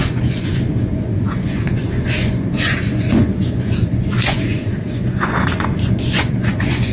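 Pages of a slick-paged paperback book being flipped and handled: short, irregular soft paper rustles and brushes, with one sharper tap about three seconds in.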